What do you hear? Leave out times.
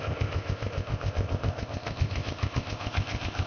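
RT 140 Plus single-cylinder diesel engine running steadily with a fast, even firing beat.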